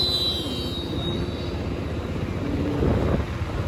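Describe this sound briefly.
A moving vehicle's steady low rumble.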